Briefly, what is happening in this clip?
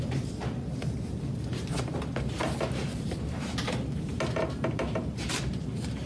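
Athletic tape being pulled off the roll and smoothed around an ankle by hand: short ripping and rubbing sounds that come and go irregularly.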